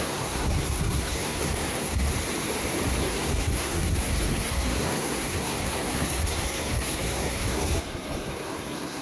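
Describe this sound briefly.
Shallow river rushing over rocks and small waterfalls splashing down mossy rock, a steady hiss of water. Wind buffets the microphone in low rumbling gusts.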